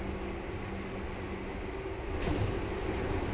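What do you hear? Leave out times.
Seibu 2000 series electric train heard on board, running with a steady rumble of wheels and motors.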